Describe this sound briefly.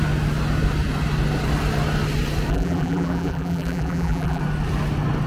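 Diesel engines of road-paving machinery, a dump truck and an asphalt paver, running with a steady drone.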